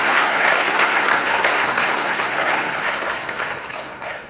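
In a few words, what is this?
applause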